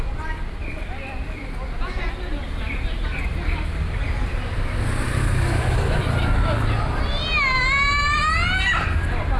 Xinxing Rd., Taipei City - walking on the Road
walking on the Road, Traffic Sound, Birdsong, Dogs barking
Taipei City, Taiwan, May 2014